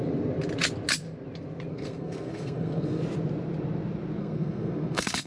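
A rapid burst of about five .22 LR shots near the end, from an AR-style rifle with a CMMG .22 conversion bolt carrier and a forced-reset trigger fitted with a 3D-printed auto trip, firing automatically. Two sharp clicks about half a second in, over a steady hum.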